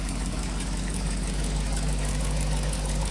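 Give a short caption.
1980 Ford 700 truck engine running.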